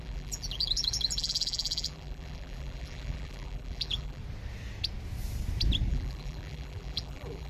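Caged songbird singing: a quick twittering phrase ending in a rapid, even trill about half a second in, then scattered single high chirps, over a steady low rumble of background noise.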